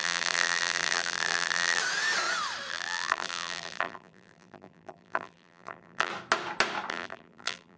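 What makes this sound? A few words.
cordless drill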